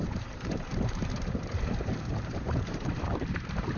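Mountain bike rolling fast downhill over a bumpy brick-paved and dirt trail: tyre rumble with irregular knocks and rattles from the bike over the bumps, and wind buffeting the microphone.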